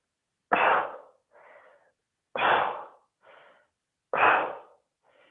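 A woman breathing hard with each torso twist of a held squat: three forceful exhales about two seconds apart, each followed by a quieter inhale.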